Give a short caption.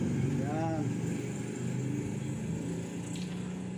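A steady low mechanical drone, loud and unchanging.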